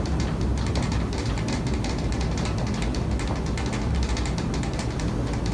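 NuTone Verandah II ceiling fan with a spinner motor running on high, heard faintly, with a light, rapid, irregular ticking over a low hum.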